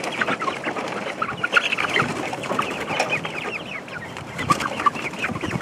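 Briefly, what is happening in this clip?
A flock of hens clucking and chattering steadily as they crowd in to feed.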